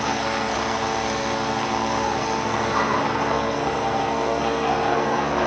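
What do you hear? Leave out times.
Tandem paramotor trike's engine and propeller droning steadily in flight, with rushing air.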